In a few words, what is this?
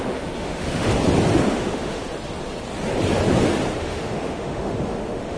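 outdoor ambience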